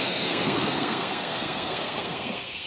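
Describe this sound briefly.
Small Black Sea waves washing up onto a sand-and-shell beach, a steady surf wash with some wind on the microphone.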